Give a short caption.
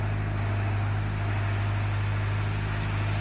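Diesel engine-driven welding machine running steadily, a deep even hum, under the continuous crackling hiss of stick (rod) welding.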